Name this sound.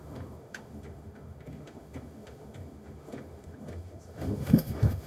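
ticking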